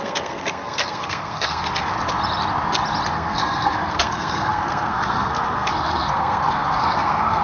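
Running footsteps on pavement, a series of sharp slaps a few times a second, over a steady rushing noise.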